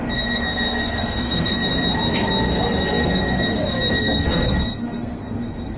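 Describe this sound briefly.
Berlin S-Bahn class 484 electric multiple unit braking to a stop, its drive whine falling in pitch and dying away, over a steady low hum. At the platform its doors open with a series of beeps.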